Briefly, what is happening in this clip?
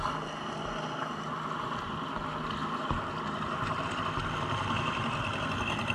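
Small-boat outboard motor (a Tohatsu 30) running at low speed as the mini-boat approaches, with water lapping around a floating camera platform.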